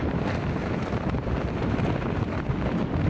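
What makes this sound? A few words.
horn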